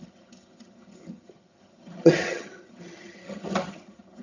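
A small white dog moving about inside a large cardboard box, making a few short rustles and snuffles against the cardboard. The loudest comes about halfway through, and another at the very end.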